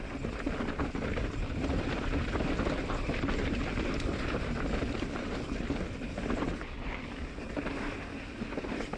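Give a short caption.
Mountain bike riding down rocky dirt singletrack: tyres rolling and crunching over dirt and stones, with a constant rattle and many small knocks from the bike over bumps.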